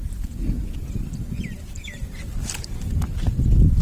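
Outdoor sound on a handheld phone microphone: a low rumble of wind and handling with scattered footsteps or knocks. Two short chirps come near the middle, and the sound grows louder near the end.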